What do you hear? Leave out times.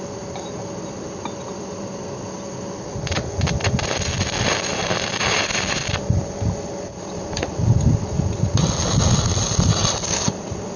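Stick (arc) welding on thin square steel tube.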